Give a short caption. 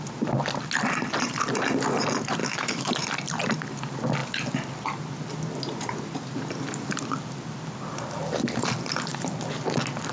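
Close-miked eating sounds of a person biting into and chewing a chili cheese hot dog.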